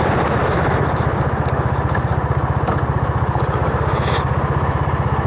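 Bullit Bluroc 125's single-cylinder 125cc engine, a copy of the Suzuki GN125, idling faintly with an even, rapid low pulse. The valve clearances have just been set to 0.08–0.10 mm, and the owner reports that the stalling issue seems solved.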